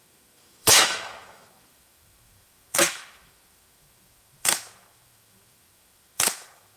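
Four shots from an FX Panthera .25 calibre PCP air rifle, each a sharp crack with a short fading tail, fired about two seconds apart; the first shot is the loudest.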